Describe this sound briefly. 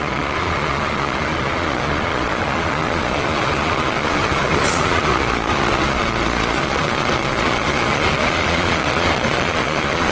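Parked fire trucks' diesel engines running steadily.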